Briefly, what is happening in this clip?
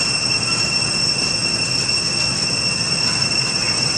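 Steady high-pitched drone of insects in chorus, with a few faint ticks.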